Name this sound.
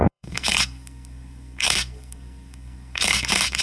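camera shutter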